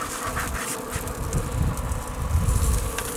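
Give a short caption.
Steady hum of a Traeger Pro Series 34 pellet grill's fan running.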